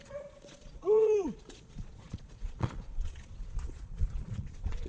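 A dog gives one loud, high bark about a second in, rising then falling in pitch; after it come footsteps along a muddy track.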